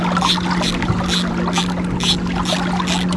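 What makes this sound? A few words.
water splashing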